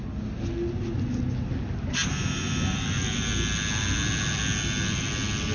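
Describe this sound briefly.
Pen-style cartridge tattoo machine buzzing with its needle working into skin.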